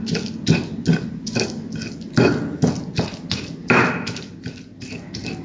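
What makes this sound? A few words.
mortar and pestle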